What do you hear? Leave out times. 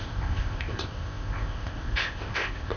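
Brief soft brushes and taps of hands and sleeves against each other and a shirt as a person signs, five or so scattered through, over a steady low hum.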